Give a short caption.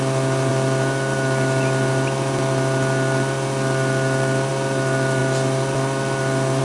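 A steady low hum with several fainter, higher steady tones above it, unchanging throughout.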